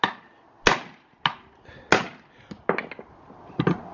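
Hammer striking to drive an aluminum bushing into a Ford 8.8 differential housing: about seven sharp, ringing blows, roughly one every half second or so, with a quick flurry about three seconds in. This is the hammering method that does not work for these bushings.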